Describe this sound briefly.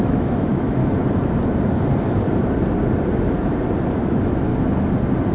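Steady engine and road noise of a car moving slowly in traffic, heard from inside its cabin.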